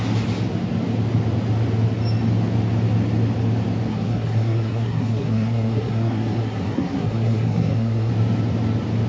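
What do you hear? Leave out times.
Steady low mechanical hum.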